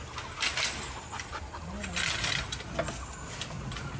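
Vine foliage rustling and wire netting rattling in a few short bursts as an overgrown trellis of pipes and chicken wire is pulled and shaken by hand.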